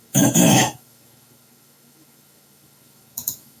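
A man clearing his throat: one loud, rasping, two-part burst lasting about half a second near the start. Two faint short clicks follow near the end.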